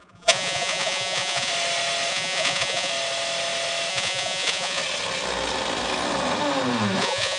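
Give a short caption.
Corded electric drill boring into ceramic wall tile.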